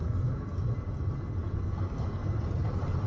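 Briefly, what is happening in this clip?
Geneva TPG tram pulling into a stop on wet streets: a steady low rumble with hiss, and a whine that slowly falls in pitch as the tram slows.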